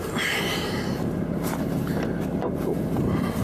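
Footsteps and handling noise beside a car. A sharp click a little past halfway, then a softer one, comes from the rear door latch being worked.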